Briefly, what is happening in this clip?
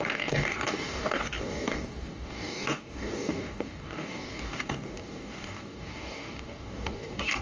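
Hard plastic cases of a precision screwdriver bit set clicking and knocking as they are lifted, moved and set down by hand, with small tools rattling inside. Irregular sharp clicks.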